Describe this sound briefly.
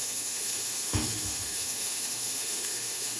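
Water pouring steadily from the inlet into the tub of a 1992 Brastemp Baby top-loading washing machine as it fills for a towel wash.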